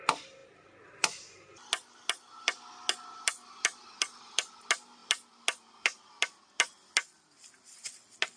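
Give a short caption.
Repeated sharp tool blows on wood.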